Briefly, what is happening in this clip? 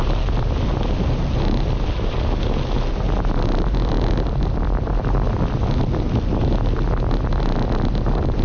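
Wind buffeting a camera microphone, a steady loud rumble with hiss.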